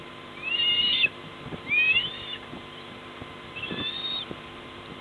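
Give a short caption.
Osprey calling at the nest.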